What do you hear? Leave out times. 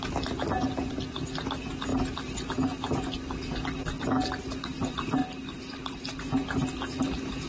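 Domestic cat lapping water from a bowl: a faint, quick run of small wet clicks that goes on without a break.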